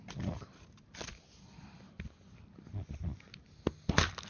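Yellow plastic toy capsule from a chocolate surprise egg being handled and pried at, giving a series of small knocks and clicks, with a sharp louder click near the end as the two halves snap apart.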